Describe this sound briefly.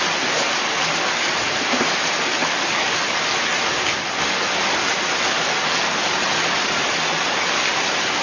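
Steady, even water noise, a hiss like rain on a surface.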